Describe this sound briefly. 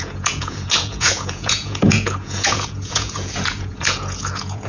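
Close-miked wet chewing and lip-smacking from eating mutton curry and rice by hand, with many short, sharp smacks and clicks, over a steady low hum.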